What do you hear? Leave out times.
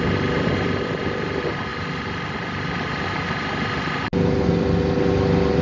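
Motorboat engine running steadily with the boat under way, a constant hum with several steady tones.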